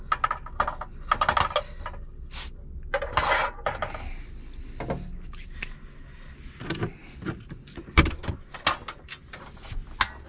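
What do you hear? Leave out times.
Items being handled and stowed in a truck cab's storage compartments: many short clicks, knocks and rattles of plastic and metal objects, with rustling, over a steady low hum.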